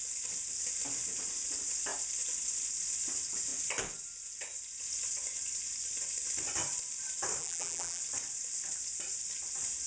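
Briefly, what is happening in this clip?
Bacon fat frying in a stainless steel stockpot, a steady sizzle with scattered sharp clicks and knocks.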